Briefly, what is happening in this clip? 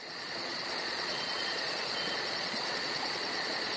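A steady insect chorus, a continuous high chirring with a fast even pulse, over a steady hiss.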